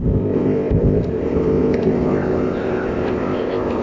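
Motorcycle engine running steadily at road speed, heard from the bike itself with wind rush on the microphone. A faint tone slowly falls in pitch through the second half.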